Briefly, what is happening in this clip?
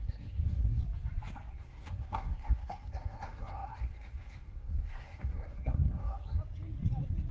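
Open-air field ambience: wind gusting on the microphone.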